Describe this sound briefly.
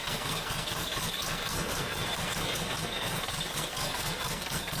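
Diesel engine of a backhoe loader idling, with an even, rhythmic beat of low pulses.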